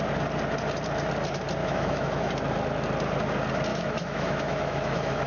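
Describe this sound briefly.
25-horsepower engine of a high-hour (2,600 hours) Walker riding mower running steadily under load while mowing grass.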